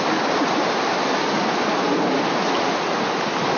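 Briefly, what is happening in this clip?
Steady rush of floodwater from the overflowing Passaic River, an even hiss of moving water.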